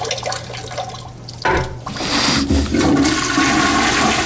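A toilet being flushed: a sharp clack of the flush handle about one and a half seconds in, then a rush of water emptying and refilling the bowl.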